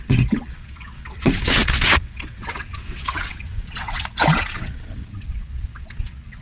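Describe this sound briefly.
Water splashing and sloshing with several irregular knocks against a small boat.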